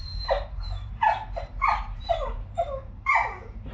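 Whippet crying in a string of short, high whines that each slide down in pitch, about two a second. He is frustrated at a chew bone stuck inside his rubber ball that he can't get out.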